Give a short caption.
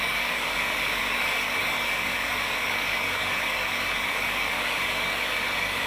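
Heat gun blowing steadily, a constant rush of hot air with a thin, steady high whine over it, while it melts a plastic welding rod into a crack in a polyethylene kayak hull.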